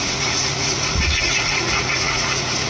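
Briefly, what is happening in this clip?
High-pressure electric washer pump running with a steady hum while its jet hisses against a tractor's canopy roof, blasting off mud.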